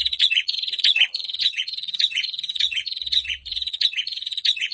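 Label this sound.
songbird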